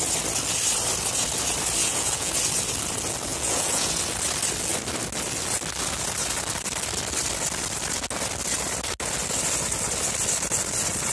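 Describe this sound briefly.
Mil Mi-8 helicopter's twin turboshaft engines and spinning main and tail rotors running loud and steady on the ground, ready for take-off.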